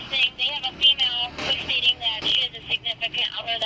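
A dispatcher's voice over a police radio, relaying a request about a woman whose partner was in the crash, with the narrow, thin sound of a radio speaker.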